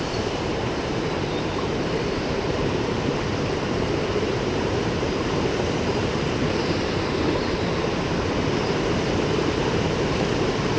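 Shallow mountain headwater stream running over rocks and small cascades: a steady rush of flowing water.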